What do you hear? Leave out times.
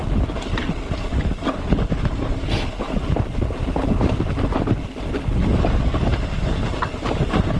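Mountain bike riding over a rough, leaf-strewn dirt trail: a steady rumble of tyres on the ground, with frequent clicks and rattles from the bike jolting over rocks and roots.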